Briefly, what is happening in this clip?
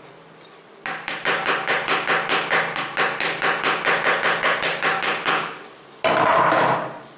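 A steel hammer head tapping the HTC Wildfire X's Gorilla Glass screen in quick, evenly spaced blows, in three long runs with short breaks between.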